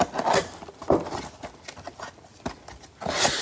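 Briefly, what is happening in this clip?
A cardboard trading-card box being cut open with a small safety cutter and opened by gloved hands: short scrapes and a few sharp clicks and taps of cardboard.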